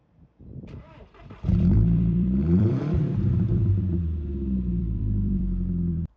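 Car engine starting: a short spell of cranking, then the engine catches about one and a half seconds in with a rev that rises and falls before settling into a steady idle, heard at its twin exhaust tips.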